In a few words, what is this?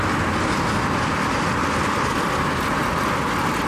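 jet airliner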